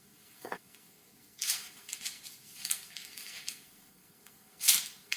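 Baking parchment rustling softly in a few brief bursts as balls of cookie dough are set down on it by hand, with a sharper, louder rustle about five seconds in.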